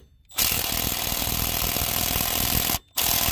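Cordless impact wrench hammering at a tight 13 mm pulley bolt on a 7.3 diesel engine, in two long bursts with a short break between.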